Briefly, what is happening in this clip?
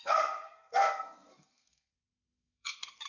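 Red rubber squeaky ball squeezed by hand in runs of rapid, warbling squeaks.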